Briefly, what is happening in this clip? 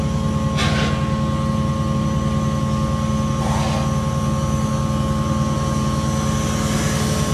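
Small quadcopter drone (Zuhafa 720P foldable) flying, its motors and propellers buzzing steadily with several held tones over a steady low hum. A few faint short clicks come through now and then.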